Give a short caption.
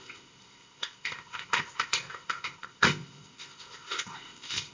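Metal clicks, clinks and scraping as the large nut on the rear connector of an aircraft radar altimeter is worked loose and its metal case is handled and slid off. The clicks are irregular.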